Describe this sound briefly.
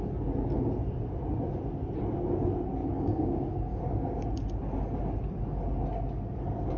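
BTS Skytrain car running along its elevated track, heard from inside the cabin: a steady, low running noise of wheels and motors.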